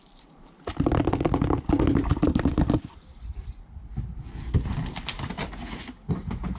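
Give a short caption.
Cardboard bike box being opened by hand: a knife slitting the packing tape, and cardboard flaps and packing pieces scraping, rustling and knocking.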